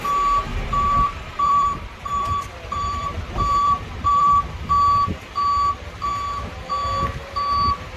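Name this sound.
reversing alarm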